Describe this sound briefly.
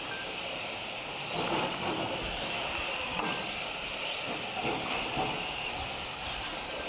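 Several radio-controlled mini cars racing on a carpet track, their motors and gears making a steady whine that rises and falls as they speed up and slow down.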